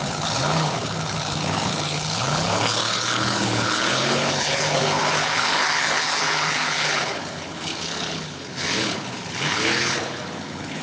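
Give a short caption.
Motor vehicle engines running and revving, their pitch rising and falling again and again over a steady loud roar of several engines at once.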